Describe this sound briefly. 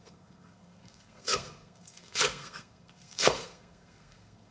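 Knife chopping blanched minari (water dropwort) on a wooden cutting board.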